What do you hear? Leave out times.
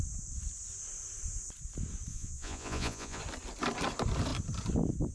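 Bare feet stepping through dry grass.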